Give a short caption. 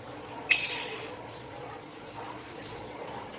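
Blue liquid squirting out of the neck of a squeezed rubber balloon and spattering into a glass baking dish.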